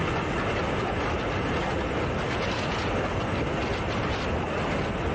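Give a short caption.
Steady, loud rush of airflow and engine noise from a radio-controlled A-10 Warthog model jet in flight, heard from a camera under its belly with wind buffeting the microphone.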